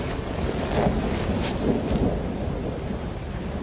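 Steady hiss of rain with a low rumble of a thunderstorm underneath, swelling slightly about a second in.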